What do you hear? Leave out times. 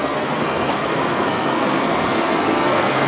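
Diesel buses passing close on a wet street: engine sound mixed with the hiss of tyres on wet tarmac, swelling several times as each bus goes by.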